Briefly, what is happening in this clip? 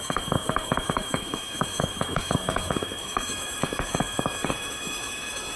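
A stylus tapping and scratching on a tablet screen while handwriting.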